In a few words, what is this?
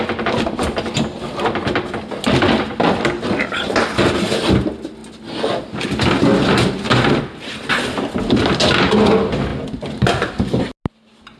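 oscillating tool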